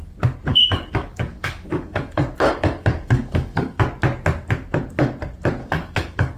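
A metal fork repeatedly stabbing marinated raw chicken breasts in a plastic bowl to tenderize them: a steady run of quick taps, about five a second.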